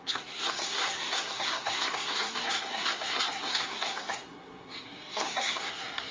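Robosen Optimus Prime robot's servo motors whirring with rapid clicking as it steps around to turn, in two stretches with a short pause about four seconds in.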